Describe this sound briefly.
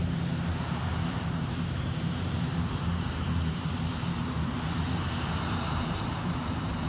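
Twin-engine turboprop airliner's engines and propellers running steadily as it rolls along the runway, a constant low drone.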